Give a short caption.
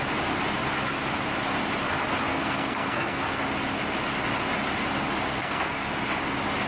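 Wood sawdust crusher (a hammer mill with a cyclone blower) running steadily: an even rushing noise over a low hum as scrap wood is fed in and ground. Now and then a steel shovel scrapes on the concrete floor.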